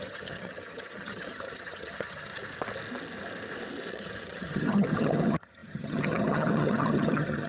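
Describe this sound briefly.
A scuba diver breathing through a regulator, heard underwater.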